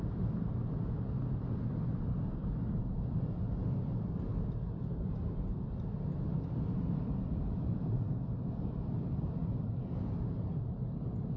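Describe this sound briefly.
BMW i3 electric car driving at speed on the motorway: a steady, low rumble of tyre and wind noise, with no engine note.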